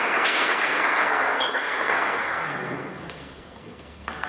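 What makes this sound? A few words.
applause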